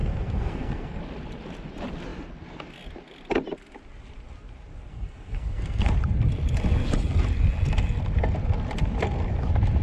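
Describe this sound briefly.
Wind rumbling on a GoPro's microphone as a mountain bike rolls fast over grass, with tyre noise and scattered clicks and rattles from the bike.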